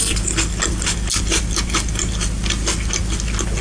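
Close-miked chewing: irregular wet mouth clicks and smacks, several a second, with a brief smack of a finger being licked at the start, over a steady low electrical hum.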